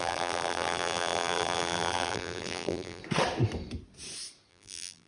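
A motor on the router machine's carriage running steadily with a fan-like noise, then cutting off abruptly about two seconds in. A few faint knocks follow.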